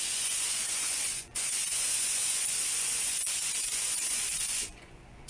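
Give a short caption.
Compressed-air paint spray gun spraying clear coat onto a car bumper, triggered in passes.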